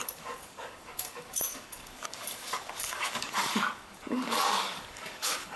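Two dogs tussling on a couch: soft scuffling of fur and bodies against the cushions and blanket, with breathy swells and a single sharp click about one and a half seconds in.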